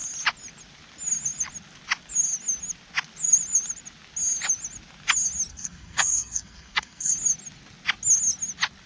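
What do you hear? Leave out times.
Cuckoo chick begging.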